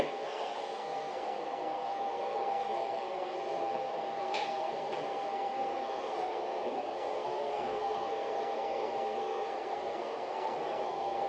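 A fan running steadily in a small room: an even hum and hiss with a faint constant whine, and a couple of faint ticks.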